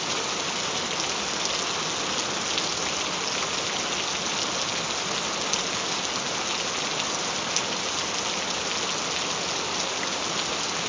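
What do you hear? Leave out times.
Gentle rain falling steadily: an even hiss with scattered drop ticks.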